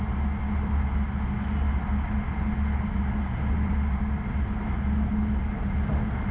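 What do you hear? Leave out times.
Tohoku Shinkansen Yamabiko train running at speed, heard inside the passenger car: a steady low rumble and hum of running noise.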